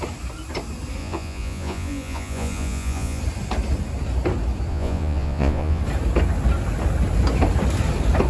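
Two coupled Soviet Er-class 0-10-0 steam locomotives rolling slowly past on the rails: a low rumble with irregular clanks and knocks from the wheels and running gear, growing louder as the second engine draws near.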